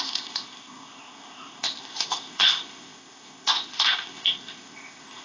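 Typing on a computer keyboard in short runs of a few keystrokes, with pauses of about a second between runs.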